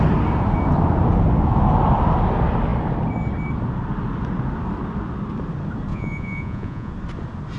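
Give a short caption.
A road vehicle passing along the street.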